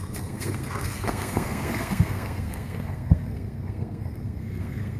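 Wind rumbling on a phone microphone, with two soft thumps about two and three seconds in.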